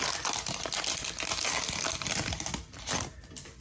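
Foil wrapper of a trading-card pack being torn open and crinkled by hand: a dense crackle that thins out after about three seconds.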